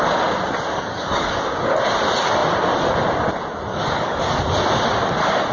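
Volcanic steam venting from cracks in the ground: a steady rushing hiss that swells and eases.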